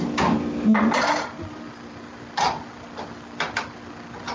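Kitchen utensils clattering and clinking against dishes and a pan: a quick cluster of knocks in the first second or so, then a few separate clicks. A low steady hum stops about one and a half seconds in.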